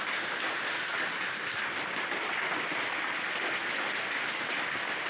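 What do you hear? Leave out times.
Heavy rain mixed with hail pelting down in a storm: a dense, steady hiss of countless small hits.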